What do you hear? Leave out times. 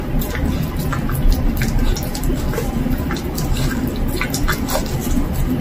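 A dachshund tearing at and chewing a whole raw duck: irregular wet clicks and smacks of teeth on raw meat and skin.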